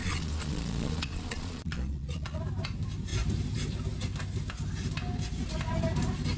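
Chopped onion and garlic sizzling in hot oil in a steel wok over high heat, with a metal spatula scraping and tapping against the pan as it is stirred. The sizzle falls off about one and a half seconds in, leaving mostly the spatula strokes over a softer fry.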